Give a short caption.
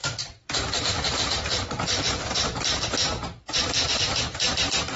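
1967 Adler J4 manual typewriter being typed on.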